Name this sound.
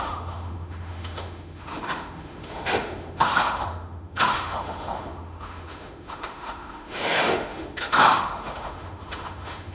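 plastering trowel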